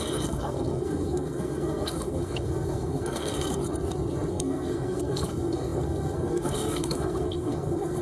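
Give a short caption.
Water spraying inside a running dishwasher during its rinse cycle, heard from inside the tub: a steady rush of water with a low hum beneath and a few sharper spatters.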